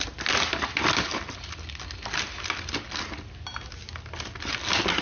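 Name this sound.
plastic pouch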